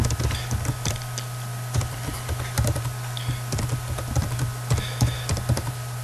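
Typing on a computer keyboard: irregular short runs of key clicks with brief pauses, over a steady low hum.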